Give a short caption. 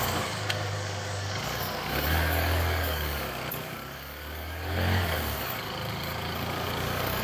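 Motorcycle engine running while riding, under a steady rushing noise.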